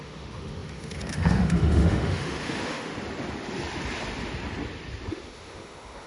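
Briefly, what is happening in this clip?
Surf washing onto a pebble beach, with wind rumbling on the microphone.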